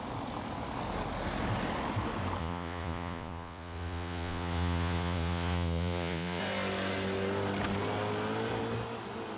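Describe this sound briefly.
Cars driving along a brick-paved street, with steady tyre and traffic noise.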